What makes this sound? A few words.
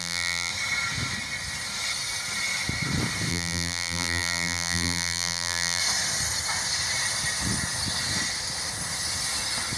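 freight train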